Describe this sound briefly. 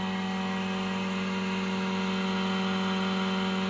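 Vacuum pump running with a steady, unchanging hum and hiss, holding the vacuum that draws resin through the carbon fibre under the bag during resin infusion.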